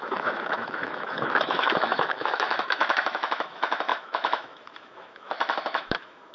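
Airsoft rifles firing in rapid full-auto bursts, several short strings of fast clicking shots, with a single sharp crack about six seconds in.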